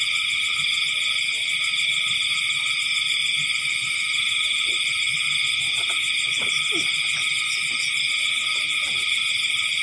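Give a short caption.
Steady night chorus of insects and frogs: a constant shrill trilling layered at several pitches.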